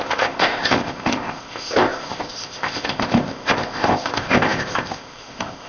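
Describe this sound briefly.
Irregular clicks, knocks and rattles of a hand wrench and plastic air-intake parts while the bolts of a truck's air cleaner assembly are loosened and the intake tube is handled.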